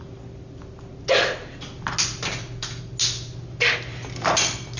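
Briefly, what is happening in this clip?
A woman's wordless, exasperated huffs and breaths come in short separate bursts, with cloth rustling, over a faint steady hum.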